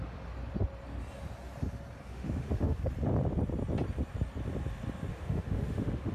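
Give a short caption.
Caterpillar crawler excavator's diesel engine running under hydraulic load as the machine swings and digs, with a faint steady whine.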